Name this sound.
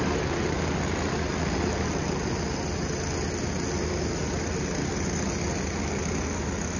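race cars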